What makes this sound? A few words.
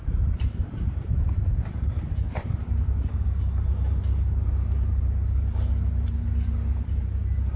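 engine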